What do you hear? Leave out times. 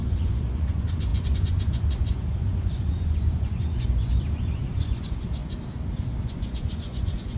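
House wren giving rapid, rattling chatter calls in repeated bursts of quick ticks, over a low steady background rumble.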